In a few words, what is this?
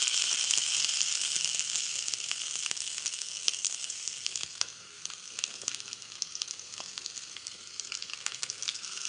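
frying food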